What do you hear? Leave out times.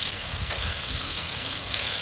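Sliced onions sizzling in hot oil in a metal kadai while a metal spatula stirs and scrapes them.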